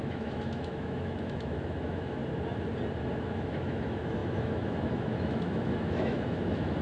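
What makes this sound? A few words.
engine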